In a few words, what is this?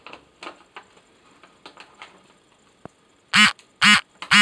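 parrot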